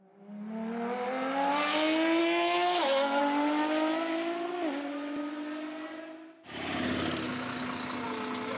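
A high-revving car engine accelerating hard, its pitch climbing and dropping sharply at two upshifts, then fading out. It cuts to an Audi R8 V10 Plus running steadily at low speed in street traffic.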